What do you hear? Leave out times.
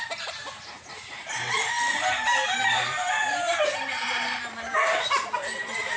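Gamefowl roosters crowing and clucking, several calls overlapping.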